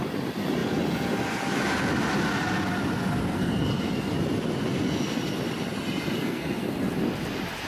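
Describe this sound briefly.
Electric passenger trains running past at speed on the line: a steady rush of wheel and rail noise with faint gliding whines.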